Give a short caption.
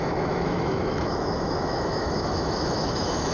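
Steady forest background of insects trilling at high pitch, one of them in a quick pulsing trill, over a low hiss, with two brief dropouts.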